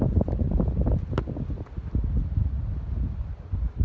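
Wind buffeting the microphone in gusts, with one sharp click about one and a half seconds in.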